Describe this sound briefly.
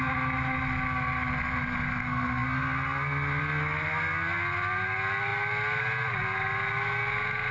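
Sport motorcycle engine at track speed, heard from a camera mounted on the bike, with wind rush over the fairing.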